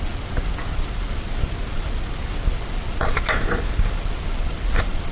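Stock and rice boiling in an aluminium pot, a steady hiss, with a few light clicks about three seconds in and again near the end.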